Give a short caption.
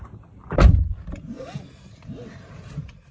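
A car door shutting with a heavy thump.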